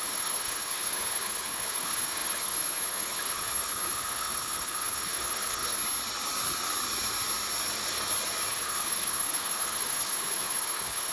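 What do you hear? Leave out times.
Kingtech K45TP model turboprop turbine spooling down from high power to idle.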